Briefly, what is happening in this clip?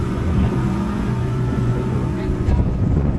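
Motorboat under way at sea.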